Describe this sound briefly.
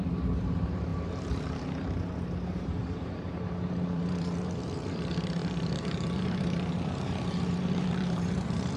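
Steady engine hum of idling motor vehicles under outdoor noise.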